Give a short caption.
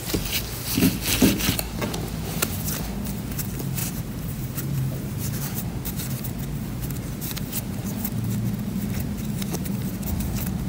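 Hands pinching, folding and rolling soft bread dough into balls: faint soft squishing and sticky tearing of the dough.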